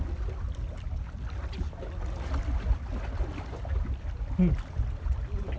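Wind rumbling on the microphone, with faint clicks and rustles as a small fish is handled and unhooked from the lure.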